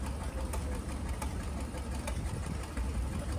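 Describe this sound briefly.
Large exposed engine on a vintage truck running loud, with sharp crackles through its note.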